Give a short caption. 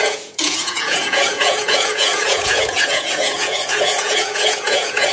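Wire whisk beating a runny egg-and-sugar mixture in a steel pan.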